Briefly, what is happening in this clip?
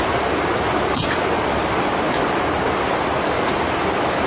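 Outdoor ambience: a steady hiss with a faint high insect drone, broken by a few sharp knocks.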